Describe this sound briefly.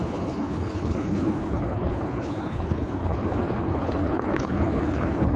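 MTR M-Train, the Tsuen Wan line's Metro-Cammell train, running through a tunnel, heard from inside the car.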